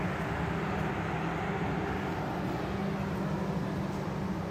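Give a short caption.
Passenger train coaches rolling slowly through a station: a steady rumble of wheels on rail under a low hum.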